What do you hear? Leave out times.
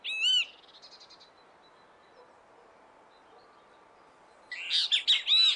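Great kiskadee (bem-te-vi, Pitangus sulphuratus) calling: three bouts of rapid, loud, arched notes.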